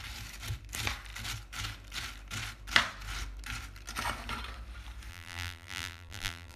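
A spoon stirring chocolate-coated cornflakes in a metal saucepan, making a run of irregular scrapes with one louder scrape about two and a half seconds in.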